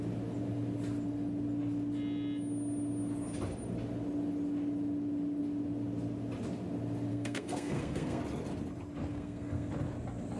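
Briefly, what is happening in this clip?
Ex-Eidan 3000 series electric train standing at a platform, its on-board equipment giving a steady electric hum.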